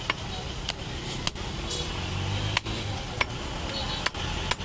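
Meat cleaver chopping goat meat on a wooden log chopping block: about eight sharp chops, roughly two a second, with a short break near the middle.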